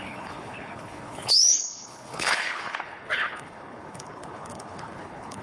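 Bottle rocket launching: a sudden loud whoosh about a second in, with a whistle that rises sharply and then holds a high pitch, followed by two shorter rushes about a second apart.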